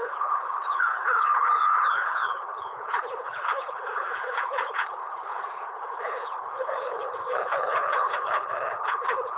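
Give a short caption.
A rackelhahn, the hybrid of western capercaillie and black grouse, giving its display call: odd, harsh croaking and rattling phrases repeated over and over.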